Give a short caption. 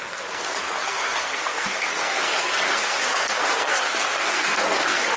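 Steady trickling, gurgling water.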